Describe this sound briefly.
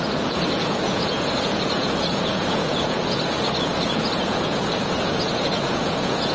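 Waterfall: water cascading over rock and splashing below, a steady rush with no break.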